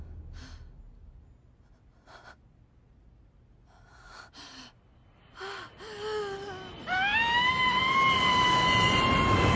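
A few short, breathy gasps. About seven seconds in, a long high-pitched held tone swells in over a rising rushing noise.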